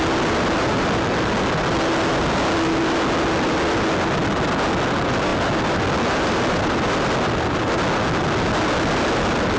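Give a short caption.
Wind and propeller wash rushing over the onboard keychain camera's microphone on an electric RC airplane in flight, very loud and overloading, with a faint steady tone from the motor and propeller coming and going.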